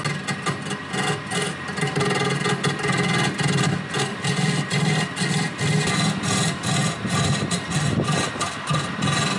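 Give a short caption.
Wood being turned on a lathe: a turning tool scraping and cutting the spinning wood in quick, uneven strokes.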